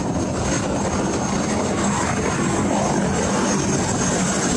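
Helicopter running on the pad: steady turbine and rotor noise with a constant high whine, mixed with the heavy rumble of rotor downwash buffeting the microphone.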